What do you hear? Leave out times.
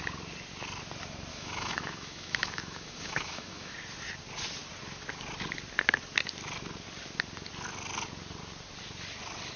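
Domestic cat purring steadily and faintly, a relaxed purr.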